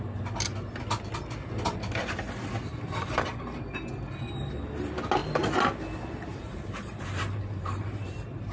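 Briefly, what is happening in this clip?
Scattered clicks, knocks and rubbing of a graphics-card circuit board being handled and shifted on a workbench under a microscope.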